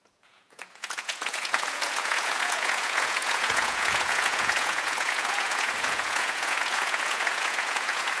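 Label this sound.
applause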